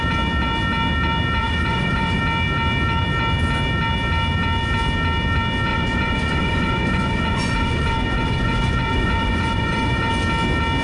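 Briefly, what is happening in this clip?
Freight train of tank cars, hoppers and boxcars rolling past close by: a steady, loud rumble of wheels on rail, with a steady high-pitched whine of several tones held over it throughout.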